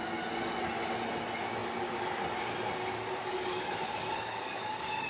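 Train hauled by an EF64 electric locomotive rolling out of a station: a steady rumble of wheels on the rails, with several steady squealing tones over it.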